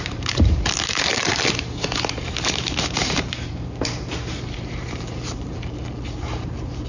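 Wrapper of a 2021 Bowman baseball card pack torn open and crinkled in several short rips, the loudest about a second in, followed by fainter rustling of the cards.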